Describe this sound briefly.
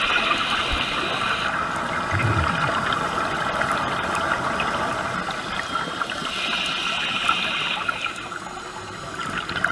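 Underwater sound heard through a diving camera.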